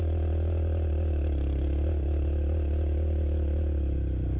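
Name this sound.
ATV engine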